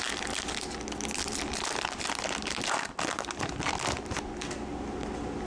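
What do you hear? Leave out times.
Foil wrapper of a baseball card pack crinkling and tearing as it is opened by hand.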